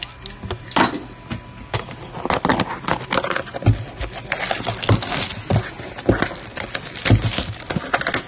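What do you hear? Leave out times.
Wrapping of a Panini Prizm trading-card blaster box being torn open and crinkled, and its foil card packs rustling as they are handled.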